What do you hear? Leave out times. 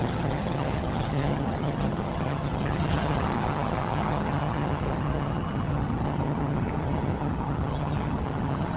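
Water running and splashing steadily in a lava-rock fountain sculpture, with a steady low rumble beneath it.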